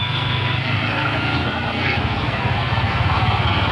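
A vehicle engine running close by with a low, steady rumble that slowly grows louder, with faint voices in the background.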